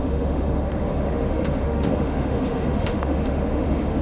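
Cabin noise of a moving Nova Bus LFS articulated city bus: a steady low drone of engine and road noise, broken by a handful of sharp clicks between about one and three seconds in.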